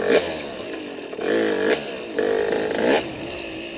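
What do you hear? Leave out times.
Dirt bike engine revving up and down in short bursts of throttle, with scattered knocks and rattles from the bike over rough ground.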